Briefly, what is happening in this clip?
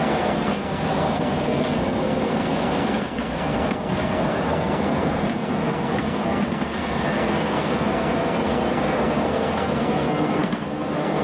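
Scania L94UB single-deck bus's diesel engine and ZF automatic gearbox pulling the bus along, heard from inside the passenger saloon, with frequent knocks and rattles from the body and fittings. The engine sounds a bit rough.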